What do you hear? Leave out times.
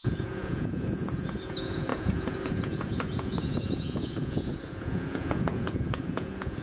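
Birds chirping throughout.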